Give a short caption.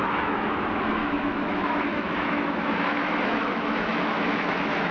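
Jet engines of a close formation of Frecce Tricolori Aermacchi MB-339 jets flying by overhead.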